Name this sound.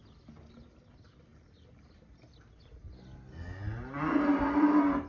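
cow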